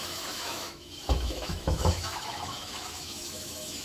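Kitchen tap running water, broken about a second in by several low clunks of cookware being handled in the sink, with the water running on after them.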